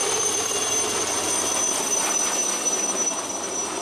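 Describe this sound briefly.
Helicopter flying low and hovering with its rotor and engine running steadily, a thin high whine on top.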